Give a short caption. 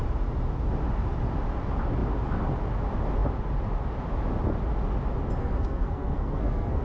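Steady road noise of a car being driven, with tyre and engine rumble.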